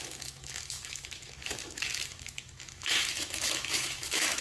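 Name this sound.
plastic bag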